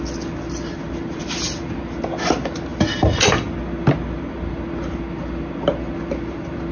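A few light clicks and knocks of spice containers and their lids being handled at a kitchen counter, the loudest cluster about three seconds in, over a steady low hum.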